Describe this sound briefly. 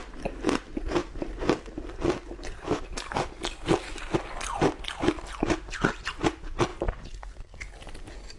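Chunks of matcha-coated ice being bitten and chewed close to a clip-on microphone: dense, rapid crunching and crackling with a few brief pauses.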